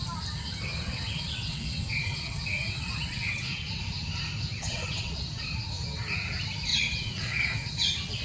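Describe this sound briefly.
Outdoor ambience: small birds chirping in short runs of quick repeated notes over a steady high-pitched insect drone, with a constant low rumble underneath.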